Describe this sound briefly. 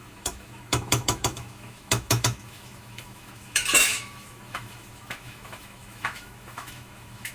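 Metal kitchenware clinking and clattering.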